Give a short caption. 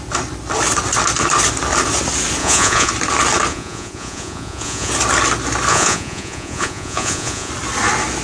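Hot Pursuit cat toy running: its small motor whirs as the wand sweeps around under the fabric cover, with irregular rustling and ticking.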